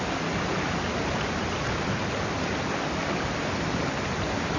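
Water from a waterfall and its rocky pool rushing and splashing over boulders: a steady, even rush.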